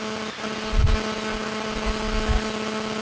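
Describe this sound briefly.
Steady electrical hum, several pitched tones at once, on an open conference-call audio line just after the participants' microphones are unmuted.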